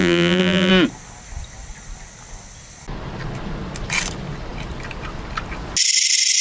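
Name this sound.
cow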